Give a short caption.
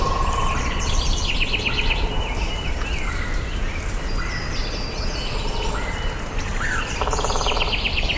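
Several songbirds singing short trilled phrases over and over, over a steady low background noise.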